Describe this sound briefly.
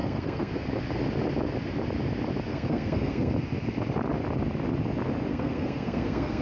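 Ocean surf breaking and washing up on a sandy beach, a continuous rushing noise, with wind buffeting the microphone.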